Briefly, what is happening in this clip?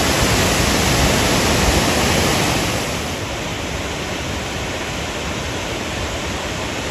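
Seasonal spillway waterfalls pouring and cascading over sandstone ledges.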